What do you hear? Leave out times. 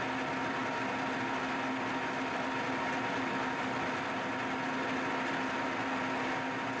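Steady mechanical hum of running shop machinery, a constant low tone with a higher whine over an even noise.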